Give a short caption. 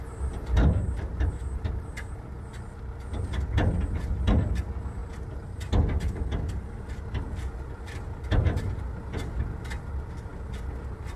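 Motor vehicle travelling along a rough track.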